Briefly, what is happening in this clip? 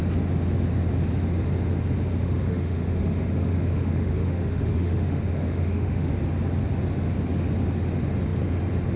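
Cabin noise of an Embraer 195 airliner climbing after takeoff: its GE CF34-10E turbofan engines and the airflow make a steady low rumble, with a faint steady whine above it.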